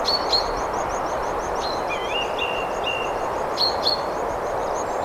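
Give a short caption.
Birdsong: several small birds chirping and trilling throughout.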